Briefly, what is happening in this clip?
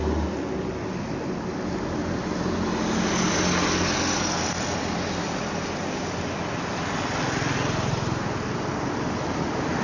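Road traffic: motor scooters passing one after another, each swelling and fading, over steady road noise.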